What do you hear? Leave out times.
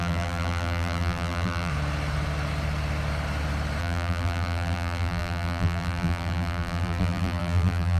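Two John Deere tractors' diesel engines running steadily under load, one pulling a trailed potato harvester and the other a trailer alongside it, growing slowly louder as they come closer.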